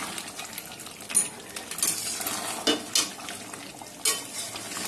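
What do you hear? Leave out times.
Spatula stirring and scraping chicken curry and potatoes in a metal karahi, with irregular clanks against the pan over a steady sizzle of frying. The meat is being fried down in its masala (kosha) until the oil separates.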